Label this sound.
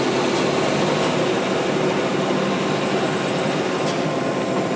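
bus engine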